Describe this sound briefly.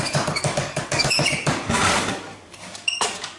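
Capuchin monkey giving short, high, squeaky chirps that fall in pitch, mixed with sharp clicks and knocks.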